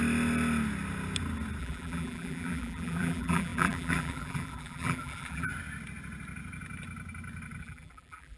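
ATV engine running at speed on a gravel track, with short knocks and rattles from bumps over the rough surface. About seven and a half seconds in, the engine eases off and the sound falls away sharply.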